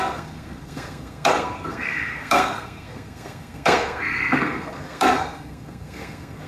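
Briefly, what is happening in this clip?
Metal leg curl attachment on a weight bench, loaded with a weight plate, clanking with each rep of single-leg lying leg curls. The knocks are sharp and ring briefly.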